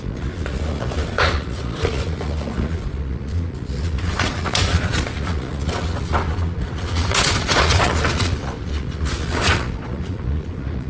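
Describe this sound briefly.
A paperback coloring book being handled on a wooden tabletop: its pages turning and rustling, with a few sharp knocks of the book and hands against the table.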